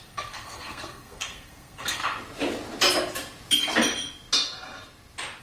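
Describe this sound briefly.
Irregular metallic clinks, knocks and scrapes of hand tools and metal parts worked on in a car's engine bay while bolts are fitted and tightened. Some strikes ring briefly.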